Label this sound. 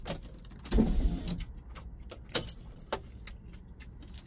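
vehicle engine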